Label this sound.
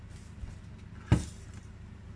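workbench knock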